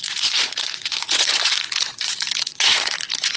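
Trading-card pack wrapper being torn open and crinkled, an irregular crackling with a louder burst about two and a half seconds in.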